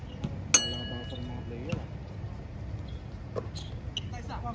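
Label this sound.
metal clang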